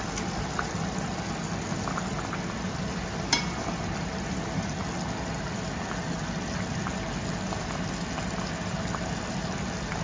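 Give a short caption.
A pot of mung bean and jackfruit soup boiling, bubbling over a steady low hum.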